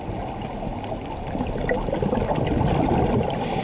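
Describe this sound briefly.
Scuba breathing heard underwater through a GoPro Hero3+ housing: a muffled low bubbling rumble.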